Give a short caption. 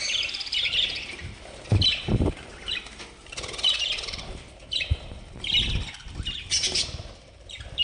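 Budgerigars in a wire aviary chirping in quick, repeated calls, with several bouts of wings flapping.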